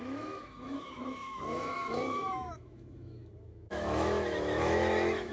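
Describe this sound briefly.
Dodge Challenger doing donuts, its rear tyres squealing in wavering tones over a revving engine.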